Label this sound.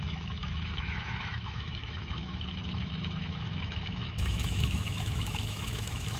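water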